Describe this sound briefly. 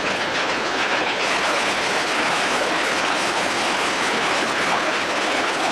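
Steady rushing noise of a steam-hauled train riding along, its coaches rolling on the rails, mixed with whitewater rapids running beside the track.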